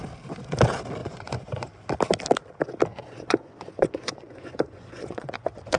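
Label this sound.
cardboard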